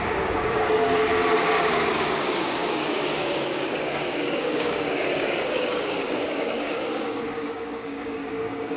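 A field of NASCAR Cup stock cars with V8 engines running past the grandstand. Several engine notes slide down in pitch as the cars go by. It is loudest a second or two in.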